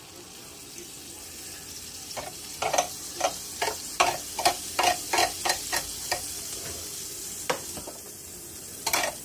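Cuban sandwich sizzling in a closed electric contact grill: a steady hiss that slowly grows louder, with a run of sharp clicks, about two or three a second, through the middle and a louder one near the end.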